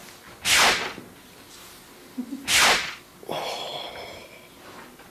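Two quick whooshing swishes about two seconds apart, each sweeping from high to lower pitch, with faint rustling between them.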